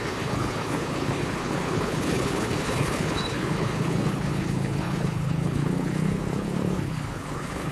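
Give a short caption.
Komatsu PC130 excavator's diesel engine running steadily.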